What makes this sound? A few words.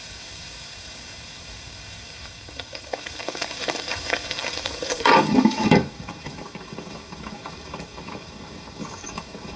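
ladling liquid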